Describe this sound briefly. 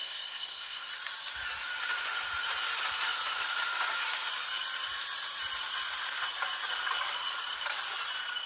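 The hydraulic pump of a 1:14 scale radio-controlled Hitachi Zaxis 870 excavator giving a steady high-pitched whine over a hiss as the boom and arm move.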